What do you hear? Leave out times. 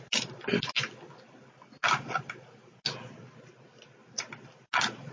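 Eating sounds: a scatter of short, sharp clicks and cracks from seafood shells being handled and bitten, with mouth sounds, about a dozen in all with gaps between.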